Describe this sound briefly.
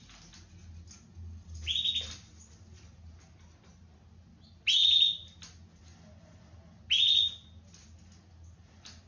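Female domestic canary calling to be mated.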